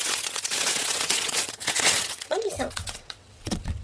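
Clear plastic bag crinkling as a plush toy is pulled out of it, a dense crackle for about two seconds, followed by a short vocal sound and low handling bumps.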